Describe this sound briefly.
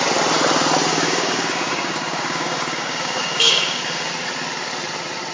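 A motor vehicle passing.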